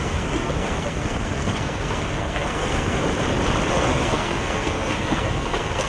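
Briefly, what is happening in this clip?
Small sea waves breaking and washing in.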